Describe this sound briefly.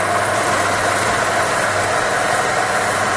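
Milling machine running steadily with a constant hum, its gear cutter cutting the teeth of a 72-tooth brass wheel held in a dividing head.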